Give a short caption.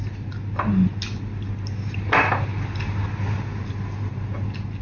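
A person eating instant noodles with wooden chopsticks: quiet chewing with scattered small clicks, over a steady low hum. There is a brief short voice sound.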